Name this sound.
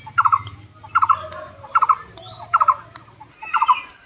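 bird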